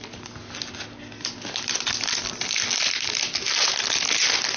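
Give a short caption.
Foil wrappers of Panini Select basketball card packs crinkling and tearing as the packs are ripped open by hand.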